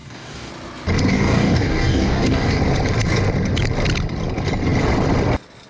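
A go-kart's Predator 212 single-cylinder four-stroke engine running as the kart drives over dirt. It sounds moderate at first, then loud and close from about a second in, and cuts off suddenly near the end.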